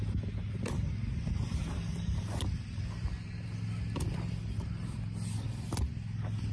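A steady low hum from a running engine, with five sharp knocks at irregular intervals over it.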